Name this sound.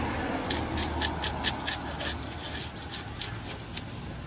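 fish scaling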